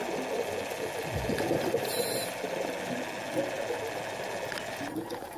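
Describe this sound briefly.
Muffled underwater noise recorded with the camera submerged: a steady low wash of water sound with a few faint clicks.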